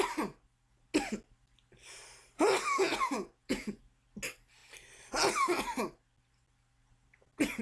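A man coughing in a fit: about seven harsh coughs spread over several seconds, some longer and some short, with brief pauses between them.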